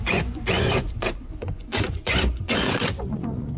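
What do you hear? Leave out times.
Ratcheting screwdriver clicking in short bursts with pauses between as screws are turned out of a plastic dashboard trim panel.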